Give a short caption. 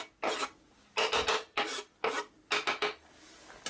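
Kitchen knife scraping diced egg off a plastic cutting board into a stainless steel bowl: a dozen or so short, irregular scrapes.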